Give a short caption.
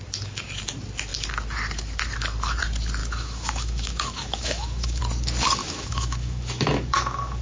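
Hands squeezing, stretching and folding soft slime, giving sticky crackles and small irregular pops and clicks.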